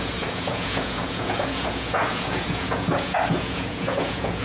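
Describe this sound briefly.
Handheld eraser wiping a whiteboard: a faint rubbing.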